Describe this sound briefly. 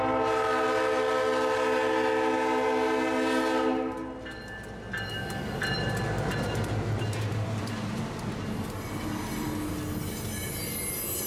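Diesel switcher locomotive's air horn sounding the grade-crossing signal.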